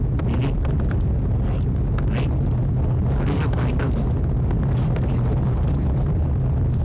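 A loud, steady low rumble, with faint clicks and crackles above it.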